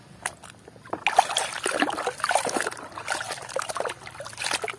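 Muddy water sloshing and splashing in a plastic tub as a hand swishes a plastic mask through it to wash off the mud. A few faint drips come first, then irregular splashing from about a second in.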